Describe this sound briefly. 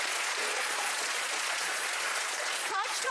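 Audience applauding, the clapping slowly dying away.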